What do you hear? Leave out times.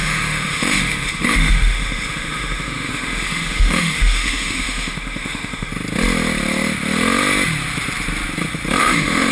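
Honda CRF250R's single-cylinder four-stroke engine revving up and falling back again and again as the bike is ridden hard over a rough dirt track, with sharp knocks and clatter from the bumps, heard from a camera mounted on the bike.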